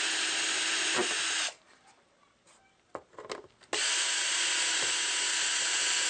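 Cordless drill/driver running in two long stretches, backing out the screws that hold a speaker in its cabinet, with a pause of about two seconds and a few light clicks between them.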